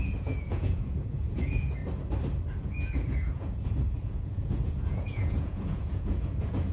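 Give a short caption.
Interior of a JNR KuHa 455 express-type electric train car coasting through a dead section with traction power cut, so no motor or air-conditioner sound is heard. What remains is the steady running rumble and the clicking of wheels over rail joints, with short high squeals now and then.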